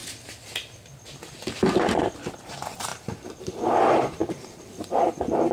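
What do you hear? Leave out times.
Nylon plate carrier pieces being handled and slid across a tabletop: three short bursts of fabric rustling and scuffing, with a few light taps.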